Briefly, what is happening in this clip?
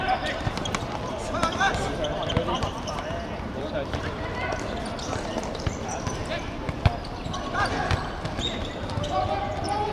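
Footballers shouting and calling to each other across an outdoor pitch, with scattered sharp thuds of the ball being kicked.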